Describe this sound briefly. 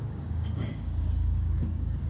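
Low rumble of street traffic going by, swelling and easing several times.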